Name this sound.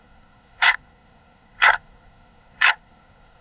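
clock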